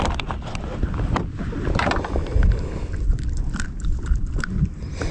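Wind rumbling on the microphone outdoors on open water, with a few sharp clicks or taps scattered through it. The loudest clicks come about one and a half seconds in and at two seconds.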